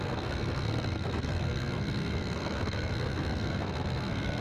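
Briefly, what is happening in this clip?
Suzuki RC80 motorcycle engine running steadily at cruising speed, with wind rushing over the microphone.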